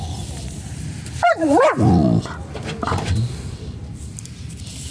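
Saint Bernard making a short vocal 'talking' call, a yowl that drops steeply in pitch and then rises again, about one and a half seconds in. A shorter, lower grumble follows just after three seconds.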